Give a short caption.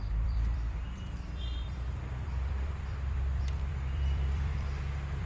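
Outdoor ambience.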